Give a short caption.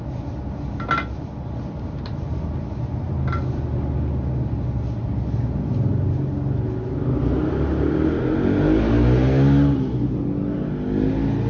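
A motor vehicle engine outside.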